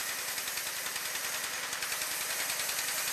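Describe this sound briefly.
Stationary engine with a large flywheel running steadily with a regular knocking pulse, driving a wood band saw by belt with the saw not yet cutting.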